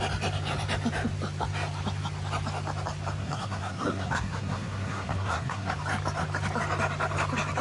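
Chimpanzee laughing: a rapid run of breathy, panting laughs made with the mouth wide open, a sign the young chimp is enjoying rough play.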